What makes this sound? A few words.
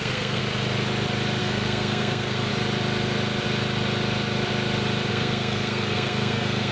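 lawn mower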